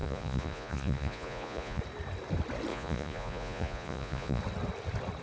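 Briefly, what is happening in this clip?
Water sloshing and lapping around a slowly moving boat, with irregular wind rumble on the microphone.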